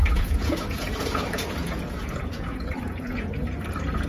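Cold water pouring steadily in a thin stream from a steel tumbler onto fresh paneer curds in a cloth-lined strainer, rinsing out the lemon-juice sourness.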